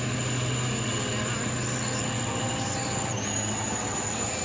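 Diesel engines of light 4x4 dump trucks running under load as they crawl through deep red mud, a loud, steady low drone.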